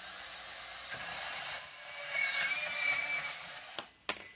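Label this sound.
band saw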